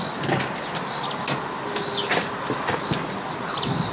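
Peugeot 205 GTI's driver door being opened: two sharp clicks from the handle and latch over a steady outdoor background hiss.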